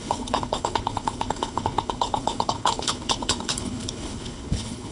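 Rapid run of light taps, about seven a second for some three seconds, as an instant-coffee sachet is tapped and shaken against a glass tumbler to empty the powder into it. A single soft thump follows near the end.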